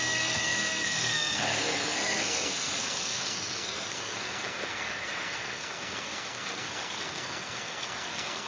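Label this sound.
electric drill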